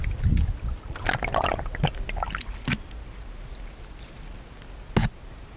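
Water splashing and knocking at the side of a wooden outrigger boat as a fish is hauled up out of the sea on a longline. There is a burst of splashing a little over a second in and a single sharp knock about five seconds in.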